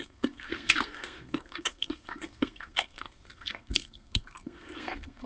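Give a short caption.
Close-miked biting and chewing of sauce-coated boneless fried chicken, with crisp crunches and many small irregular clicks throughout.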